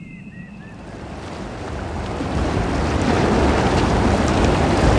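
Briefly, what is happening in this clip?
River water rushing and splashing past the bow of a moving wooden canoe, with wind on the microphone.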